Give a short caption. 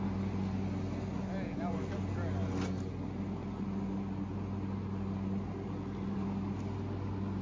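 John Deere X300 lawn tractor's Kawasaki engine running steadily under load as the tractor drives on its pedal-controlled drive.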